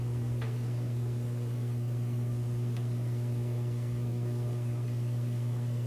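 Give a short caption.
A steady low electrical hum in the background, unchanging throughout, with a few very faint ticks.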